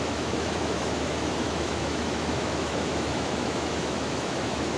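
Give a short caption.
River water flowing and babbling over its bed, a steady, even rush with no change.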